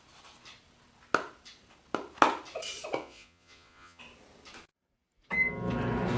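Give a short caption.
A few sharp plastic clicks as the flip-top lid of a microwave tea kettle is handled and snapped shut.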